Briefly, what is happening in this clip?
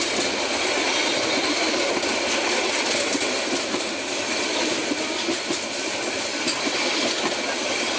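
Bangladesh Railway intercity passenger coaches rolling past close by, steel wheels clattering on the rails in a loud, steady, rapid clickety-clack.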